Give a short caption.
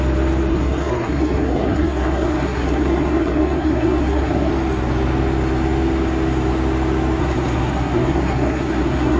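Work truck driving, heard from inside the cab: a steady low engine drone and road noise, with a few held tones that shift in pitch now and then.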